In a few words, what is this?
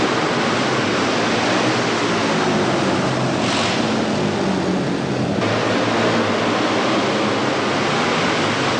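motorcycle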